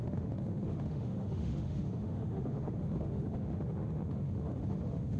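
Wind buffeting the microphone: a steady low rumble, with a faint higher hiss about one and a half seconds in.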